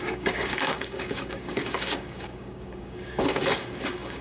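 Scissors cutting open a taped cardboard box: a few sharp snips and clicks, the loudest about a second in, and a burst of cardboard rustling and scraping about three and a half seconds in.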